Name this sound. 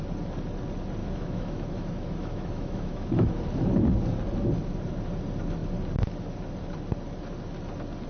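rain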